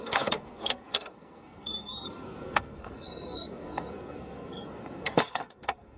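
Spring-loaded metal bolt latch on a wooden field gate clicking and clanking as it is worked by hand, with knocks of the wooden gate: a cluster of sharp clicks near the start and another about five seconds in. Wind on the microphone runs underneath.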